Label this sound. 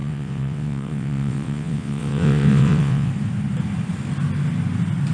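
traffic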